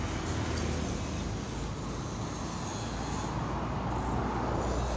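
Road traffic passing close by: a continuous rush of tyre and engine noise, with a low engine hum that builds toward the end as a heavier vehicle draws near.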